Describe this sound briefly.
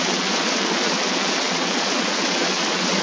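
Steady, unchanging hiss of filtered noise, like static, with no game sound in it.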